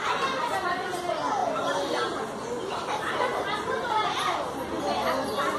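Several people talking over one another in continuous chatter.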